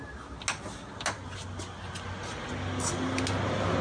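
Two sharp clicks about half a second apart, then two fainter ones: a switch inside a GEM electric car being flipped to turn on its green underglow lights. A low steady hum grows a little louder in the second half.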